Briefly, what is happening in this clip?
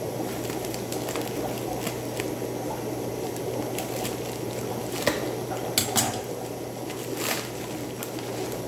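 Steady bubbling water from a rack of running aquarium tanks, over a low steady hum.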